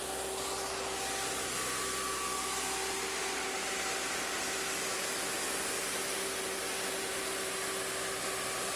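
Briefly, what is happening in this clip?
Heavy road-paving machinery running steadily: an asphalt paver's diesel engine and a dump truck working at close range, with a constant whine over the engine noise.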